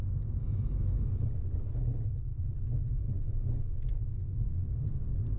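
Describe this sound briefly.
Inside the cabin of a 2007 Fiat 500 with a 1.2-litre four-cylinder petrol engine, driving and turning: a steady low rumble of engine and road noise, with a couple of faint clicks.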